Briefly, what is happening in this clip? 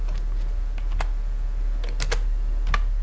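Irregular computer mouse and keyboard clicks, scattered single taps, over a steady electrical mains hum.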